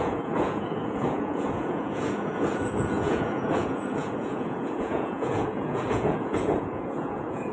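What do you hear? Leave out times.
Indian Railways passenger coaches rolling past at close range: a steady rumble of wheels on rail, with irregular sharp clicks and clanks as the wheels cross rail joints.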